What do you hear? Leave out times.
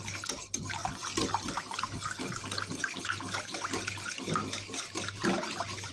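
Wire whisk stirring cream and powdered sugar in a bowl: a continuous wet swishing with scattered light clicks of the wires against the bowl. A low steady hum runs underneath.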